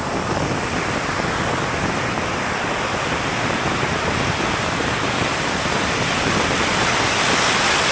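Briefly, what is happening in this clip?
Surf breaking and washing over a shallow sandy beach, heard from right at the water's surface: a continuous hiss of foam and wash.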